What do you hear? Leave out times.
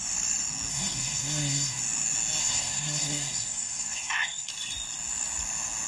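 Wild bush ambience with a steady insect chorus.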